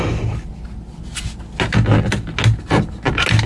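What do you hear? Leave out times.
Sharp clicks and knocks of 3D-printed plastic airsoft gun parts being handled and fitted together.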